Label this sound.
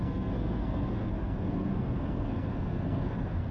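truck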